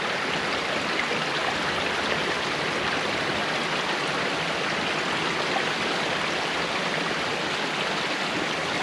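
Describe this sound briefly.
Small forest creek running, a steady even rush of flowing water.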